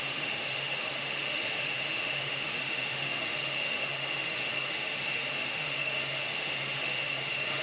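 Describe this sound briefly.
CES liquid-nitrogen spiral freezer running: a steady machine hum and hiss from its fans and belt drive.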